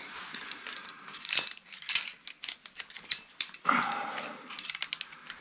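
Steel carabiners of a via ferrata lanyard clicking and jingling against each other and the steel safety cable as the climber unclips and moves along it. A run of many short metallic clicks, with a brief rustle about three and a half seconds in.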